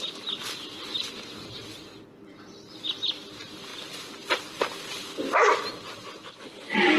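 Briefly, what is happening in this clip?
Recorded dog sounds from a virtual Labrador retriever in Google's 3D augmented-reality view, played through a phone's speaker: scattered barks.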